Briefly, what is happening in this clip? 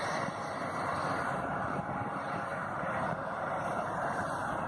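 Large Volvo crawler excavator running under load, its engine and hydraulics rising and falling as it swings and dumps buckets of dirt and rock into a dump truck bed, with a few sharp knocks.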